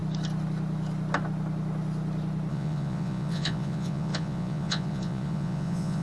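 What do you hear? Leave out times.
A steady low mechanical hum, with a few light sharp metallic clicks as MIG welding wire is fed by hand into the welder's drive roll and tensioner.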